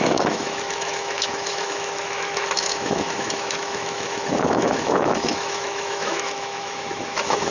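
Benchtop drill press motor running with a steady hum while a small bit drills centre pilot holes. The bit cuts in briefly about half a second in, again around four and a half seconds in, and once more near the end.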